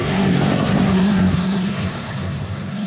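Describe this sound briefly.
An engine running steadily.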